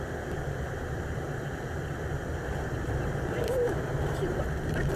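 Car cabin road noise recorded by a dashcam: the steady low rumble of tyres and engine while driving on a snowy road. Near the end it grows louder and rougher.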